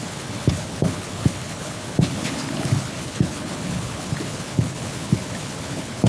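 Marker writing on a whiteboard: about ten soft, irregular taps as the tip meets the board, with a faint scratch of a stroke now and then.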